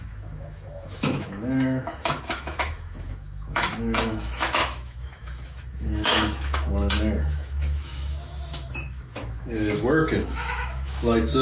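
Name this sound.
goat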